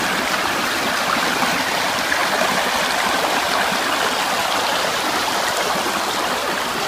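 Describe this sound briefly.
A small river running over a shallow stony riffle: a faint, steady rush of flowing water.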